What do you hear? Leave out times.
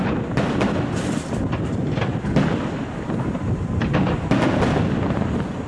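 Aerial firework shells bursting one after another in a professional display: a dense, unbroken run of bangs and booms, often several close together.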